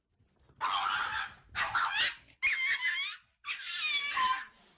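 A dog giving four loud, wavering whine-howls one after another, about a second in. Each lasts roughly half a second to a second, and its pitch slides up and down.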